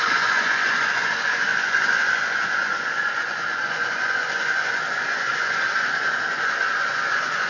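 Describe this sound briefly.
Model railway goods train running on the track: a steady electric motor whine with rolling wheel noise.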